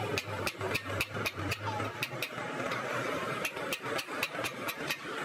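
Small hammer tapping a metal punch against the metal top tank of a truck radiator, light quick strikes at about five a second in two runs with a pause of about a second about halfway. A steady engine hum runs underneath.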